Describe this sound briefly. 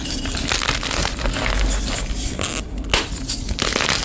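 Blocks of dyed gym chalk being snapped and crushed between the fingers, crumbling into powder with dense, irregular crunching and sharp snaps.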